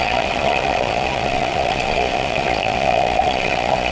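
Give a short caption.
Muffled underwater ambience: a steady, faint wash of water noise with scattered small clicks and ticks.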